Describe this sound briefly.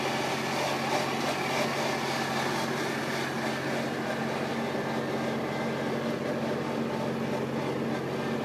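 Tractor engine running steadily while it drives a powder sulfur duster through the vine rows, a constant even hum throughout.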